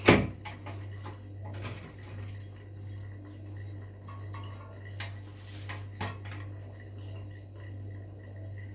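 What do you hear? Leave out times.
Scattered sharp clinks and knocks.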